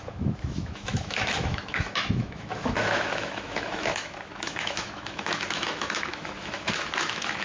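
Dry cat kibble pouring from its bag into a plastic storage container: a dense, rapid rattle of pellets hitting the plastic, starting about half a second in, with the bag crinkling as it is handled.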